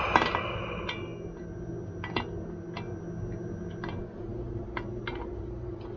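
Metal parts of a KitchenAid stand mixer being handled during repair: a ringing clink at the start that fades over about a second and a half, then scattered light clicks and taps.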